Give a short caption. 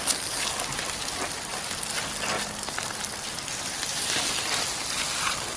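Brook trout in butter sizzling inside foil packets set on hot charcoal briquettes: a steady crackling hiss. Crinkling foil and a few sharp clicks as the packets are handled and one is lifted off the coals.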